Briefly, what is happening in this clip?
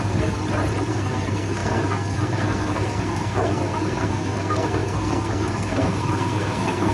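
Front-loading washing machine in its wash cycle, the drum tumbling wet clothes so the water sloshes over a steady low hum.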